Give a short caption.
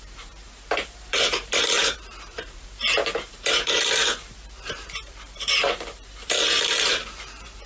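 Metal pet bowl clattering and scraping on a wooden floor in a string of short bursts.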